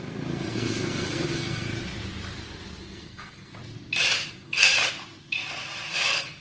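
Cordless drill-driver turning screws in a sheet-metal device casing. It runs for a couple of seconds, then gives three short bursts.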